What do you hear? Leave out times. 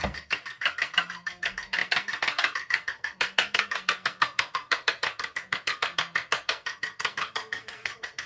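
Eggs being beaten in a plastic bowl: a utensil knocks rapidly and evenly against the bowl. There is a short run, a pause.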